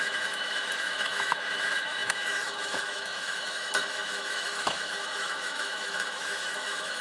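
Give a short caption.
High-voltage electrical supply running a glowing Crookes tube: a steady electrical buzz and hiss with several high whining tones, broken by a few sharp clicks.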